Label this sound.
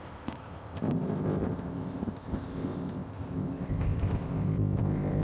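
wind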